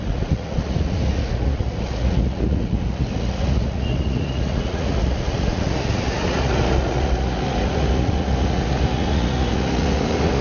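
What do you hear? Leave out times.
Bajaj Pulsar 200NS single-cylinder engine under way, with heavy wind rumble on the microphone.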